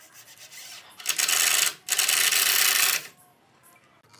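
Cordless drill working into the pine workbench frame in two bursts of about a second each, with a short break between them.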